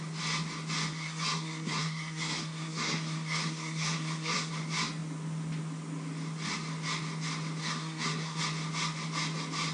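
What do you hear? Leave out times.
Potatoes being peeled by hand.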